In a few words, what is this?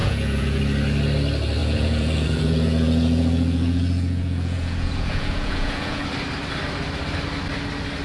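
engine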